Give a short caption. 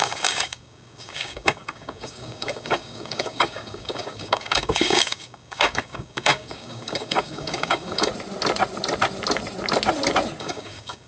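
Domestic sewing machine stitching felt appliqué letters onto thin fabric, running in short runs.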